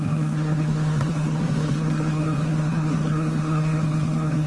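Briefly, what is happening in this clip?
Stage 1 Harley-Davidson Sportster 883's air-cooled V-twin running through Vance & Hines Short Shots exhaust, heard from the rider's seat.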